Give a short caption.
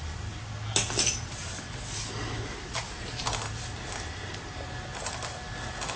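Steel tire-plug reamer being twisted and worked out of a puncture in a tire.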